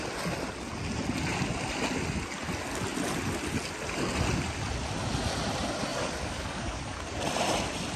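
Small sea waves washing against rocks, with wind buffeting the microphone in a low gusty rumble; the sound swells a few times and cuts off suddenly just before the end.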